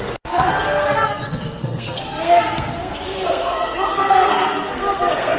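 Basketball game play in a sports hall: a ball bouncing on the court, with players' voices calling out.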